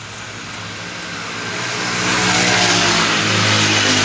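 A motor vehicle passing close by: engine and road noise swelling over a couple of seconds, loudest about three to four seconds in, then fading.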